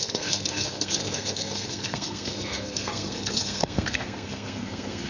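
Pot of curry water boiling hard on a stove, with a dense bubbling crackle over a steady low hum. A single sharp knock comes about three and a half seconds in.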